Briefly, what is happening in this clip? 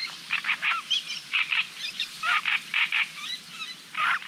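Frogs calling.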